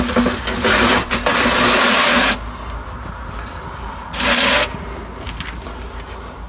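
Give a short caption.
Metal baking tray scraping across the oven floor as it is pushed into a wood-fired oven.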